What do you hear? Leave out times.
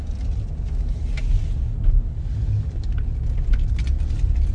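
Steady low rumble of a vehicle's engine and tyres heard from inside the cabin while driving slowly, with a few faint clicks and rattles scattered through it.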